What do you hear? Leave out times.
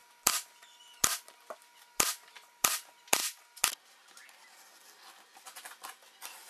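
Pneumatic upholstery stapler firing staples through fabric into plywood: sharp shots in quick irregular runs, sometimes several in rapid succession.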